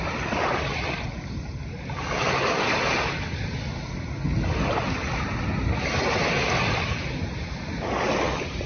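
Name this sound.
ocean waves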